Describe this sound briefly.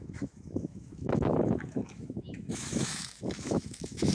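Footsteps crunching and rustling through dry leaf litter, as a run of short, uneven strokes.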